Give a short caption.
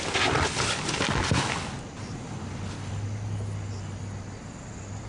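An African bush elephant bull thrashing a leafy branch with its trunk and tusks.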